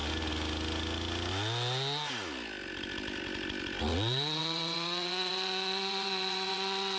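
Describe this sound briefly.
Stihl two-stroke chainsaw bucking a fallen aspen log, its engine note rising and falling as the throttle is opened and eased off.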